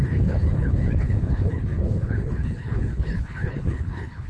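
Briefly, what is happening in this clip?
A large flock of snow geese calling overhead: a dense, unbroken chorus of honks and yelps over a heavy low rumble.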